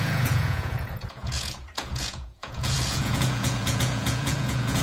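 MZ ETZ 250 single-cylinder two-stroke engine, freshly rebuilt after five years standing, being started. After a short dropout it starts about three seconds in and settles into a steady idle.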